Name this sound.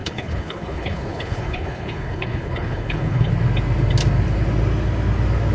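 truck engine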